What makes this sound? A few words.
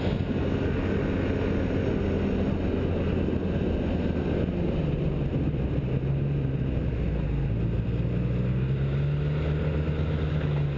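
snowmobile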